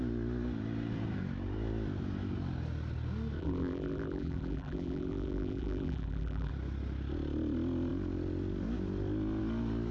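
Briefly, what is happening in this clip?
KTM 250 XC-F single-cylinder four-stroke dirt bike engine running hard.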